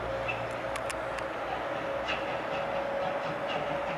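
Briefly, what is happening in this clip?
Rumble and rail clatter of a steam-hauled train heard from inside a vintage passenger coach.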